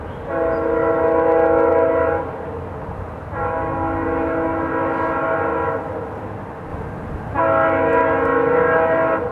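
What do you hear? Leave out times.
Air horn of VIA Rail locomotive 917, a GE P42DC, sounding a series of long and short chord blasts as the train approaches.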